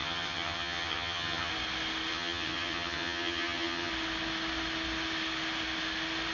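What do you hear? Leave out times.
Open-cockpit race car's engine running hard at high revs, heard from the onboard camera, with heavy wind and road noise. The engine note climbs slowly as the car accelerates.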